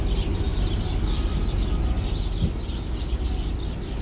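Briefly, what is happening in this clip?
A large flock of birds gathered in a tree at sundown, chirping all at once in a dense, unbroken chorus, over a steady low rumble.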